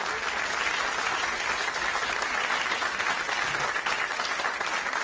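Studio audience applauding, many hands clapping at an even level.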